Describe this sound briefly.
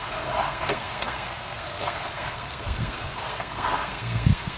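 Yellow egg noodles sizzling in a wok as they are stir-fried.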